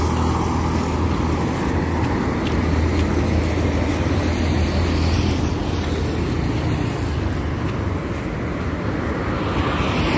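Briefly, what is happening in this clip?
Road traffic on a multi-lane road: a steady rumble of engines and tyres.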